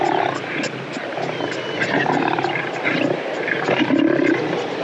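Lions growling and groaning at close range, well-fed animals after a meal, in several short low rumbles with the loudest growl about four seconds in.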